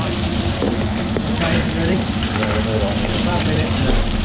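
Girolle mushrooms frying in stainless steel pans, sizzling steadily, with a spoon stirring through a pan.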